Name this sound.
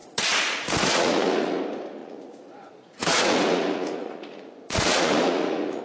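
rifle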